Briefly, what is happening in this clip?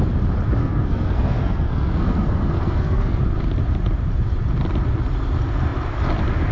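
Wind rushing over the microphone of a camera riding on a 3000 W electric bike at speed, a steady loud rush with no engine note.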